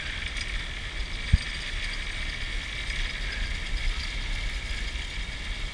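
Outdoor ambience: a steady, unchanging high-pitched buzz over a faint low rumble, with a single short knock about one and a half seconds in.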